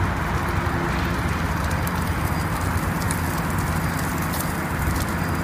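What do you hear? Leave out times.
Steady low rumble of urban outdoor background noise.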